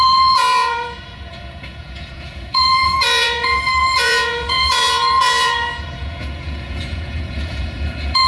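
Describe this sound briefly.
Diesel locomotive horn sounding in rapid groups of short toots.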